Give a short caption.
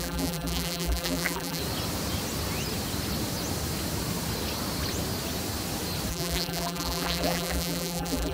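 Shallow muddy water splashing and sloshing in a few short bursts as a person wades and works a bamboo plunge-basket fish trap in it, over a steady background hiss.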